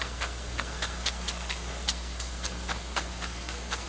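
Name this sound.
paintbrush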